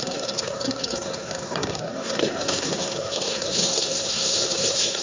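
Rain falling, with water dripping and splashing close by in many small drops. The rushing grows louder for about a second near the end.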